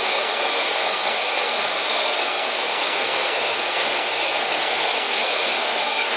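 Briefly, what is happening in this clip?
A 4 x 24 inch belt sander with 120-grit paper runs steadily while the bevel of an old steel chisel is held on the belt and ground back. It makes an even noise with a steady high whine.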